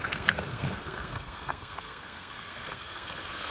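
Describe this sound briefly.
Wind rushing over the microphone on a moving motorbike, with road noise and scattered clicks.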